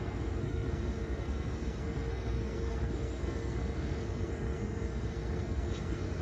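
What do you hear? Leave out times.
Steady drone of a ship's engine with a constant hum.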